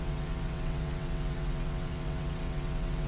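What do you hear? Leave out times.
Steady low electrical mains hum with a buzzy ladder of higher overtones over a faint hiss, the kind picked up in a sound system's wiring. No other sound comes through.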